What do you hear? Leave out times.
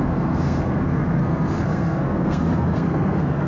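Steady cabin noise of a Boeing 737-800 in flight: the drone of its CFM56-7B jet engines blended with the rush of air past the fuselage.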